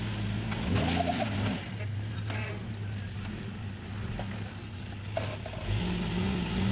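Lifted Jeep Wrangler rock crawler's engine running at low speed as it crawls up a steep rock ledge, its pitch rising briefly about half a second in and again near the end as the throttle is applied.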